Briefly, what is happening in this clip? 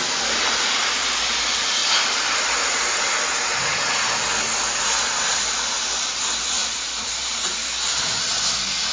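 Hand-held plasma cutter cutting through profiled steel sheet: a loud, steady hiss of the arc and air jet.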